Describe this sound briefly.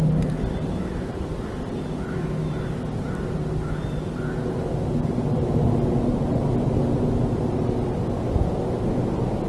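Low engine drone from distant motor traffic, a steady hum that swells and eases a little in loudness.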